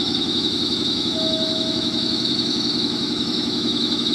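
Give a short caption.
Air compressor of a JR Kyushu 415 series 100 (steel-bodied) electric train running steadily with a rapid chugging. It is running while the stabled train is being readied to leave the depot siding.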